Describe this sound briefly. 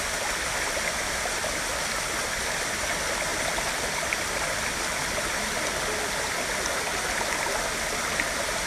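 Waterfall water rushing and splashing, a steady even noise with no change in it.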